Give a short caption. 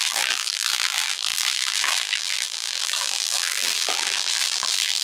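Clothes rustling as hanging garments are pushed along a closet rail and handled, with sharp clicks of hangers knocking together.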